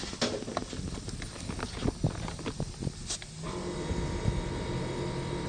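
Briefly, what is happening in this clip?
Inflating a tractor's rear tyre fitted with a new inner tube.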